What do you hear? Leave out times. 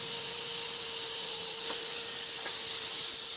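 Electric angle grinder running steadily with a constant high whine, its disc grinding against the steel of a washing machine gearbox.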